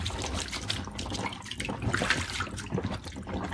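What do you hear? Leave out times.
Air bubbling and gurgling up through water inside an upturned plastic container held under water, fed in through a thin tube and pushing the water out.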